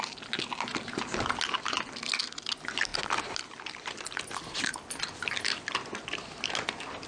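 Miniature schnauzer crunching and chewing a crisp dehydrated turkey-and-carrot dog treat: irregular sharp crunches, one after another.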